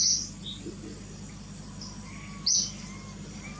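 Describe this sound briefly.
A bird calling.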